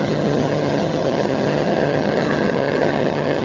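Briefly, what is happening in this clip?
Loaded-looking BNSF open-top coal cars rolling past at speed: a steady, loud rumble of steel wheels on rail, with scattered clicking as the wheels pass.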